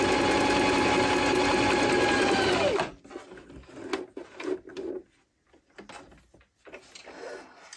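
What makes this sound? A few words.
sewing machine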